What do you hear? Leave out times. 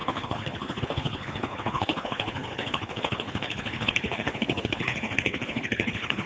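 Diesel engine of a KATO tracked excavator running steadily.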